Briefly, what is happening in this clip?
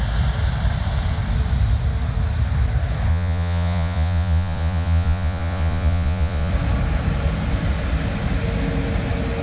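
A faint distant jet rumble with a vehicle's reversing alarm beeping steadily.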